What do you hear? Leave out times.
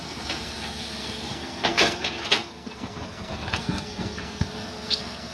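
JCB tracked excavator's diesel engine running steadily under load as its bucket digs into a rocky hillside.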